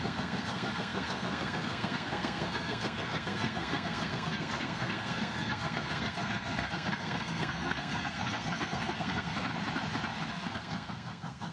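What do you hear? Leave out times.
Class 38 (Prussian P8) steam locomotive working a passenger train, its exhaust beat and running gear sounding steadily.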